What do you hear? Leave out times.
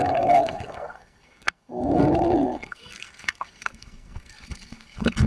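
A child's voice heard through water by a submerged camera, muffled and low.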